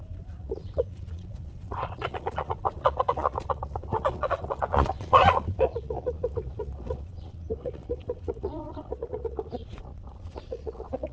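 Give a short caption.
Chickens clucking as they peck at food.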